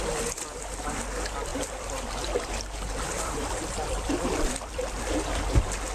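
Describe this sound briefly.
Icy lake water sloshing and churning as people push through slush and broken ice, with many small knocks and clicks of ice pieces.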